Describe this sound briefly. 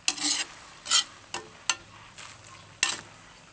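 A cooking utensil stirring and tossing stir-fried noodles in a metal pan, with about six short, sharp scrapes and clanks against the pan.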